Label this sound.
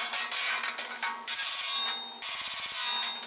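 hammer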